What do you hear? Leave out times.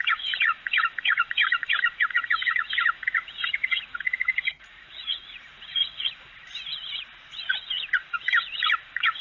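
Many birds chirping rapidly and without pause in high-pitched notes, with two abrupt cuts where the track breaks off and starts again.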